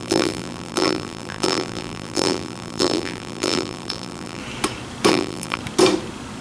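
Hand hammer striking red-hot lawnmower-blade steel on an anvil, steady blows about one and a half a second, each with a short metallic ring, as the end of the blade is drawn out into a handle. A few lighter, quicker taps come near the end.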